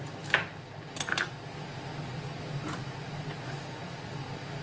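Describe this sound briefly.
Kitchen knife chopping through a bunch of yard-long beans onto a plastic cutting board.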